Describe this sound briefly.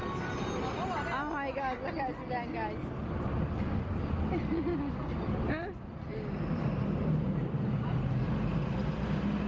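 Busy city street: steady traffic noise from passing vehicles, including a bus, with people talking in the background.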